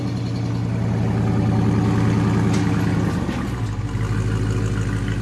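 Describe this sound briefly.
Dodge Charger's 5.7 L Hemi V8 starting with a sudden loud flare through an exhaust whose active valves are held open by a pulled fuse.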